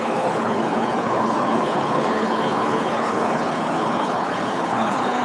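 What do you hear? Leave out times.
Steady noise of heavy city street traffic.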